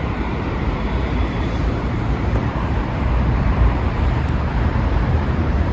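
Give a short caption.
Street traffic.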